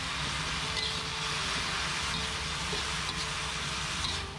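Durian flowers stir-frying in a hot wok: steady sizzling, with faint scrapes and taps of a slotted spatula turning the food. The sizzle dips briefly near the end.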